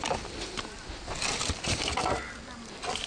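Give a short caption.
Discarded rubbish, including parts of an abandoned grill, being picked up and handled: scattered knocks, rustles and footsteps.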